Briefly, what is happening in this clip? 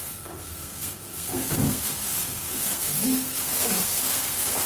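Clear plastic bag rustling and crinkling as it is handled and shaken, in irregular crackly bursts.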